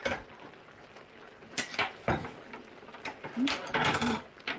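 Ceramic dishes, a small sauce bowl and metal spoon and chopsticks clinking and knocking on a tabletop as tableware is set down, in a handful of scattered sharp clinks with a quick cluster about three and a half seconds in.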